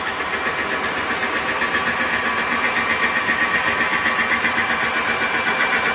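Milling machine cutting a bevel gear blank: a steady mechanical clatter with a fast, even rhythm, growing gradually louder.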